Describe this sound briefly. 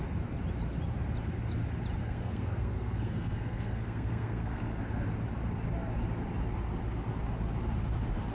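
Outdoor ambience dominated by wind rumbling on the microphone.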